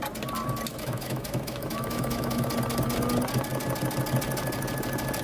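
Domestic electric sewing machine running at a steady speed, its needle stitching rapidly through folded shirt-collar fabric along a new seam line.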